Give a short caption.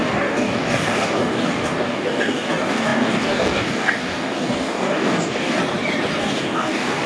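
Intermodal freight train of pocket wagons loaded with lorry trailers rolling steadily past, a continuous rumble of wheels on rail with occasional clicks.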